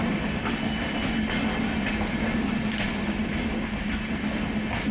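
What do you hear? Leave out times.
Passenger train coaches rolling over the track, heard from inside a coach: the wheels clatter over rail joints and points, with frequent sharp, irregular knocks over a steady low hum.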